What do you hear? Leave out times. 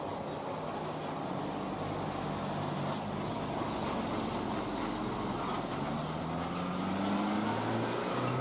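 Diesel engines of loaded cargo trucks running as they drive past, the engine note wavering.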